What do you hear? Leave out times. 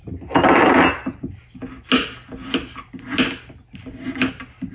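Kitchen knife cutting fresh coconut meat into small chunks on a plastic cutting board: a series of irregularly spaced sharp knocks of the blade on the board.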